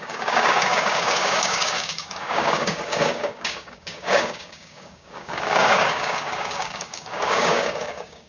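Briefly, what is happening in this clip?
A cardboard box of dry rigatoni being opened and the pasta rattling and pouring into a pot of boiling water, amid irregular clicks and clatter of kitchen handling, with several longer stretches of rustling and rattling.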